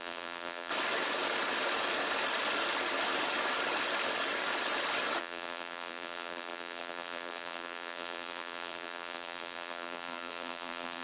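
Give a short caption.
Food processor motor running steadily while puréeing cooked cauliflower into a creamy sauce.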